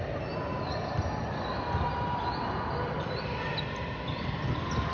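Gym basketball play: a ball bouncing on the court and short sneaker squeaks on the floor, over a steady din of voices.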